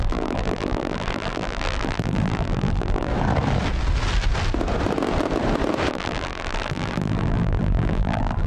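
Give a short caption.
Fireworks display: aerial shells bursting one after another in a dense, unbroken barrage of booms and bangs.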